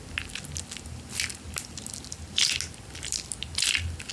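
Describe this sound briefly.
Fingers squeezing and pulling at a soft rubber balloon toy, making irregular sticky crackles and clicks that come in clusters.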